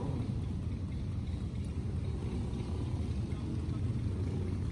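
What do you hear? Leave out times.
Many classic and café racer motorcycles running together, riders pulling away slowly one after another past a line of idling bikes. A loud, steady engine sound from many bikes at once.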